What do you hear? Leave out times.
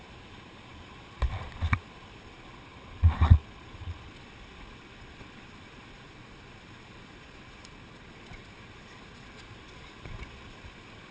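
A whitewater kayak being paddled through shallow water beside a rocky bank: a few sharp knocks and splashes of the paddle.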